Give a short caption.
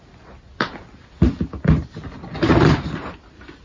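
Clatter and knocks from a clear plastic storage drawer unit being opened and rummaged through: a few separate knocks.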